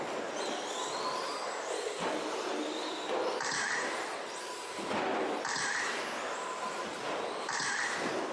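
Radio-controlled stadium and short-course trucks racing on an indoor turf track: a steady haze of motor whine and tyre noise with faint rising and falling whines, broken by louder knocks and clatters about every two seconds as trucks land and hit the track.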